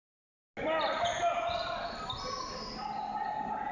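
Basketball being dribbled on a hardwood gym floor during a game, with spectators' voices and shouts ringing in the large hall. The sound starts abruptly about three-quarters of a second in.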